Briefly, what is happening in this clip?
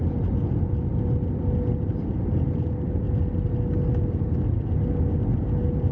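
Cabin noise of an Airbus A321-200 descending on final approach: a steady rumble of engines and airflow, with one engine tone held at the same pitch throughout.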